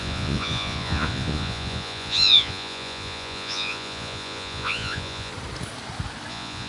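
A kitten mewing in four short, high-pitched calls, the loudest about two and a half seconds in. Soft low thumps and rustling from its play run underneath, mostly in the first half.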